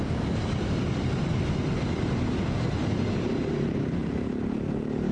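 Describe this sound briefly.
KAI CC201 diesel-electric locomotive hauling passenger coaches, approaching and passing at speed.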